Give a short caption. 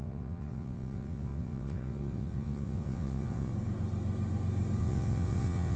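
GE ES44AC diesel-electric locomotive's GEVO-16 V16 diesel engine running as it approaches with a coal train, a deep steady drone growing gradually louder.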